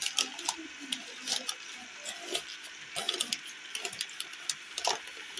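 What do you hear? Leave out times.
Sheets of lined notebook paper crinkling and rustling as hands press them into a metal steaming pot to line it, a dense run of irregular crackles.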